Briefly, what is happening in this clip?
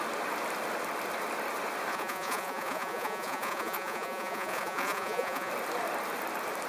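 Heavy rain pouring down steadily.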